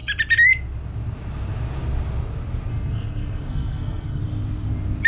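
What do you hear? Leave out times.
Orange-headed thrush singing.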